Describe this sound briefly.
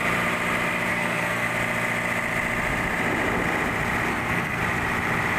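Fishing boat's inboard engine running steadily under way, heard on deck close to the engine.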